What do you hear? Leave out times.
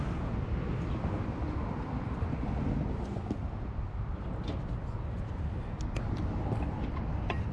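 Wind buffeting the microphone outdoors as a steady low rumble, with a few light clicks as a cardboard box and the appliance packed in it are handled.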